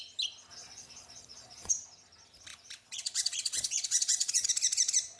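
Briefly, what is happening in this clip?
Sogon, a sunbird, calling in repeated bursts of rapid, high-pitched chirping with single chirps between them.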